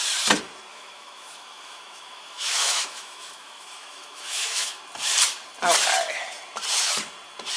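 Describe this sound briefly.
A sticky lint roller rolled firmly over a fabric wine bag, in a series of separate strokes with short pauses between them. It is lifting lint off the blank before a heat-press transfer.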